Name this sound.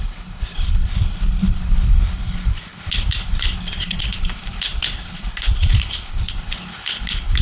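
fence strainer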